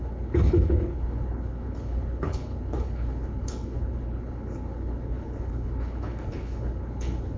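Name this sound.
stand mixer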